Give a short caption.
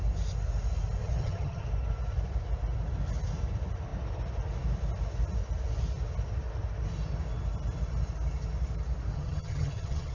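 BNSF freight train rolling past, its diesel locomotive and freight cars making a steady, heavy low rumble. Thin high wheel squeal runs through it, with a few brief sharp clanks.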